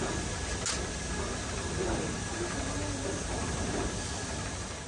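Steady hissing workshop background noise with a single sharp click about half a second in.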